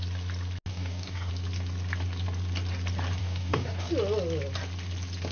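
Indian mackerel frying in hot oil: a steady sizzle with scattered crackles and pops of spattering oil, the sharpest pop about three and a half seconds in, over a steady low hum. The oil pops like this when the fish is nearly cooked.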